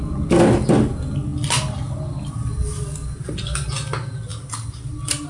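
Two dull thumps about half a second apart near the start, followed by a sharper click and then scattered light clicks over a steady low rumble.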